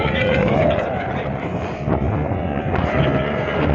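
Wind buffeting the microphone and tyre noise from an Ola S1 Pro electric scooter riding a dirt track in Hyper mode. A pitched sound slides down in pitch about half a second in, and again about three seconds in.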